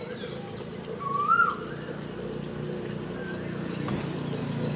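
Asian koel giving one loud rising whistled call about a second in, with faint chirps of other birds and a low steady hum underneath.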